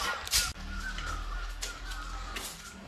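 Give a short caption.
A metal gate and a wooden door being opened and passed through: a string of sharp clicks and knocks.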